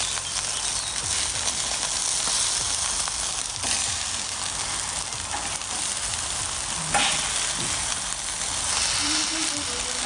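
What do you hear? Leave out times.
Chicken wings sizzling steadily on a charcoal barbecue grill, with a few sharp clicks of metal tongs as the wings are turned.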